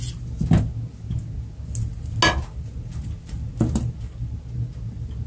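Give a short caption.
Wooden spatula pushing a block of butter around a nonstick frying pan, with a few faint taps and scrapes, two of them a little louder, over a low steady hum.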